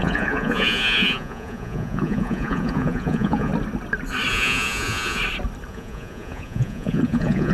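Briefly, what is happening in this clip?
Scuba diver breathing through a regulator underwater.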